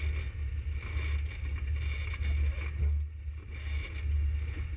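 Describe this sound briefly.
An ATV engine running steadily under way, with a strong low rumble.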